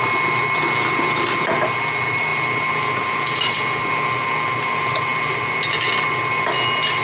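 KitchenAid stand mixer running steadily at speed, its motor humming with a high whine as the whisk whips Italian meringue. A few light clinks of utensils come about one and a half, three and a half and six and a half seconds in.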